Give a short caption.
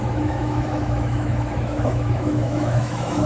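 Komatsu PC70 excavator's diesel engine running steadily with its hydraulics working while the bucket digs into soil.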